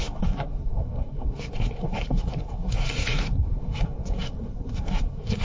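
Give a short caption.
Paper yarn rustling and scratching as it is pulled through stitches with a 5 mm crochet hook: faint, irregular scratches and small clicks, with a couple of louder rustles.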